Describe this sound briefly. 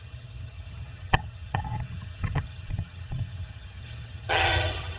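Passenger excursion train running, heard from an open car as a steady low rumble.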